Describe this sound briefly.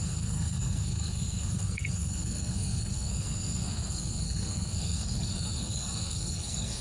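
Steady high-pitched insect drone with a low rumble underneath.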